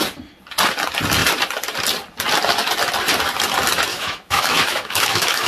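Wrapping crinkling and rustling as a thrifted item is unwrapped, in three or four stretches with short pauses between.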